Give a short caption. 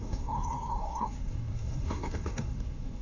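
Hens clucking: a run of short calls and some drawn-out notes, with a few light knocks in between.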